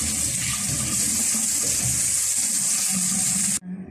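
Water running steadily from a tap into a sink, stopping abruptly near the end.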